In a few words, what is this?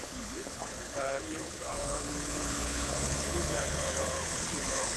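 car engine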